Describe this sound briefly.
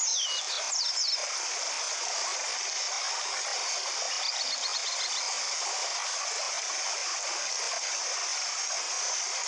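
Stream water rushing steadily over rocks, with small birds chirping now and then.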